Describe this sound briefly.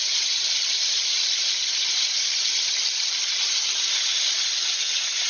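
Curd-marinated chicken leg pieces shallow-frying in hot oil and ghee in a nonstick pan: a loud, steady sizzle as the moisture of the marinade meets the hot fat.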